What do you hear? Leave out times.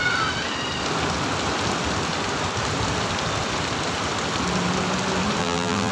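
Heavy rain pouring down on open muddy ground, a steady dense hiss.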